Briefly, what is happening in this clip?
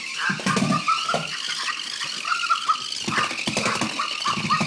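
Longhaired Weimaraner puppy making high, wavering whining squeals while it plays with a stuffed toy, broken by short low play-growls.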